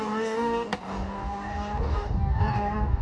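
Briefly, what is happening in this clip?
Rally car engine revving hard as it drives past, its pitch climbing and dropping with gear changes and lifts off the throttle.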